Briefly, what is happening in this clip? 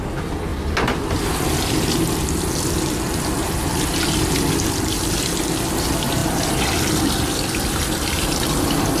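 Fisher & Paykel WA8560G1 top-loading washing machine filling.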